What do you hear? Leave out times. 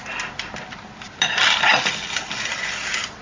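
Kitchen handling noises: scattered knocks and clinks of a plate and objects set down on a countertop, with short bursts of rustling from the parchment paper under the cake.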